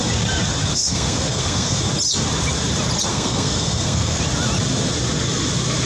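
Steady wind rumble on the microphone, with three short high-pitched squeaks in the first half.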